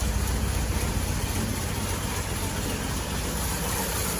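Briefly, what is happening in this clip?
1935 Ford flathead V8 idling smoothly while it warms up after a cold start.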